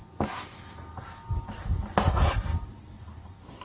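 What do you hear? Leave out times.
Scissors cutting cotton fabric: a long run of short snips in irregular bursts, with brief pauses between.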